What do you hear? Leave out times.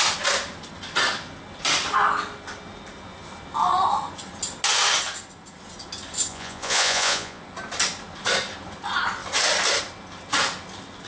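A series of sharp clacks and knocks at an irregular pace, some in quick pairs.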